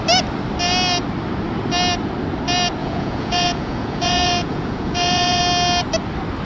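Metal detector sounding a target signal: a series of buzzy beeps at one steady pitch as the coil passes back and forth over a buried metal object, about six beeps, the last held for about a second.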